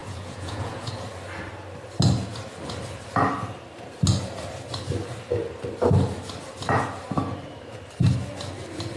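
Wooden rolling pin rolling a bread slice thin on a stone rolling board. The pin gives a sharp knock roughly once a second from about two seconds in, with softer rubbing between the knocks.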